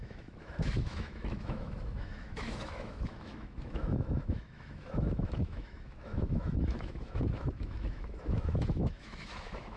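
Wind buffeting the microphone of a chest-mounted action camera in irregular low gusts while a full-suspension mountain bike rolls down a dirt forest trail, its tyres running on the ground and the bike giving a few sharp knocks and rattles over the rough surface.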